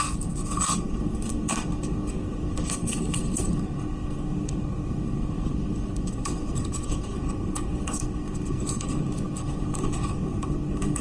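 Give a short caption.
Irregular plastic clicks, taps and light scraping from hands handling a DJI Mini 2 drone and unclipping small plastic protective pieces from it, with a few sharper snaps.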